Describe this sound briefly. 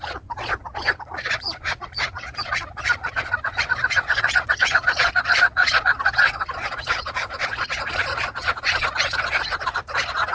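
Chukar partridges calling: a long run of rapid, even clucking notes.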